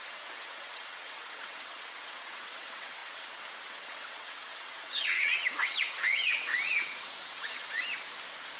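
A quick run of high-pitched chirping animal calls, short gliding notes rising and falling over about three seconds from about four and a half seconds in, over a steady background hiss.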